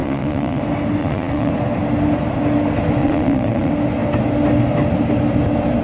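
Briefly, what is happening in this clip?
Freight train of BTPN tank wagons rolling past.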